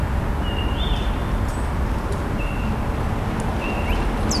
Bird singing on a quiet street during the lockdown.
Golden Horseshoe, Ontario, Canada, 16 May 2020, 15:30